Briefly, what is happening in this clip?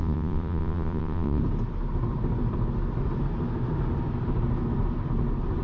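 A BMW 220d xDrive Gran Coupe driving steadily.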